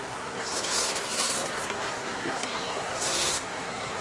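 Indistinct voices of people talking nearby over steady street background noise, with two short bursts of hiss, about a second in and again near the end.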